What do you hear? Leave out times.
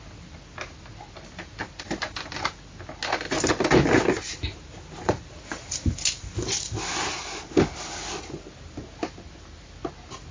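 Cardboard toy box being handled and turned in the hands.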